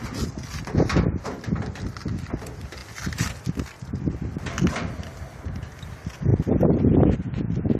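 Irregular knocks and clatter of hands and camera handling against the metal cabinet of an outdoor air-conditioning condenser unit, with wind buffeting the microphone in the last second or so.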